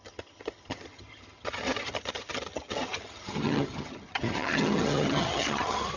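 Rubbing, scraping and knocking of hands working under a car's hood, with a few faint clicks at first and louder knocks around three and a half to four and a half seconds in.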